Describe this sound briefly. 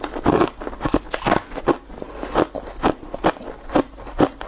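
A person biting and chewing crunchy blue swirl-shaped sweets close to a clip-on microphone.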